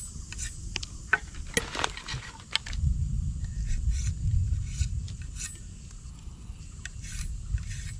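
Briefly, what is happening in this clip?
Knife whittling bamboo into a cup and chopsticks: scattered scrapes and clicks.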